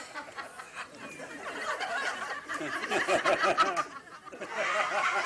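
People chuckling and laughing, with some talk mixed in.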